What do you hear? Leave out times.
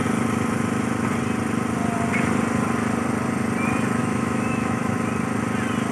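A small engine running steadily at a constant speed, a continuous even hum with no revving.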